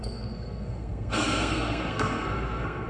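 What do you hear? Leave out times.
A few faint, sharp basketball bounces on an indoor court floor, over a steady low hum of room noise.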